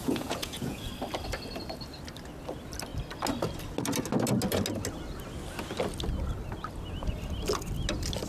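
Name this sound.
fish splashing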